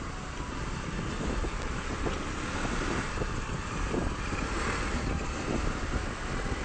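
Wind buffeting the microphone of a riding scooter, over the scooter's engine and road noise, as it picks up speed along a street.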